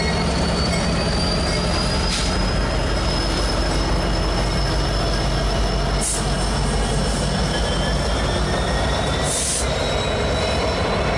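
Norfolk Southern freight train rolling by with its steel wheels squealing in steady high tones that slowly drift in pitch, over a steady low rumble from the train. Two brief hisses come about six and ten seconds in.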